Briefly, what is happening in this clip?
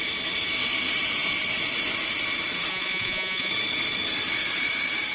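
Bandsaw blade cutting through a plywood board fed steadily by hand.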